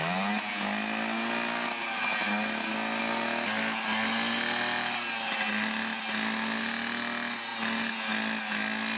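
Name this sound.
moped engine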